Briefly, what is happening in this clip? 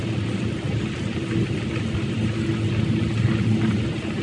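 A pot of pork bone and vegetable soup boiling steadily: an even bubbling hiss with a few small pops, over a faint steady low hum.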